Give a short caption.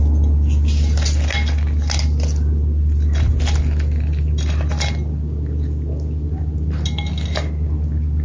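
Chipmunk rummaging in a ceramic cup of in-shell peanuts: irregular sharp clicks and clinks as shells and claws knock against the glazed cup, with crunching of peanuts, over a steady low hum.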